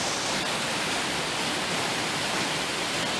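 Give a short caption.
Steady, loud rush of water from a rain-swollen stream pouring over a small waterfall and rocks.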